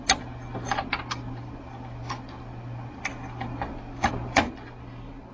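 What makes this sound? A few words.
wire connector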